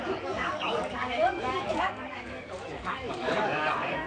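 Several people talking at once in a room: indistinct overlapping chatter of a seated group of guests, with no single voice standing out.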